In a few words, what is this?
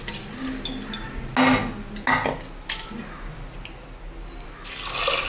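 water pouring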